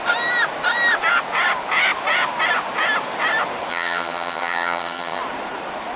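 A bird calling a long run of short notes, each rising and falling in pitch, about three a second, fading out about four and a half seconds in.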